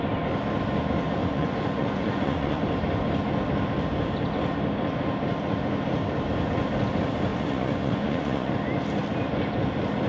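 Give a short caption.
Clyde/EMD G6B diesel-electric locomotive with its six-cylinder EMD 567 engine, idling steadily while standing still.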